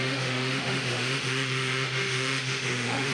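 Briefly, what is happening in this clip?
International Harvester pulling tractor's engine running flat out under load as it drags a weight-transfer sled, a steady loud drone.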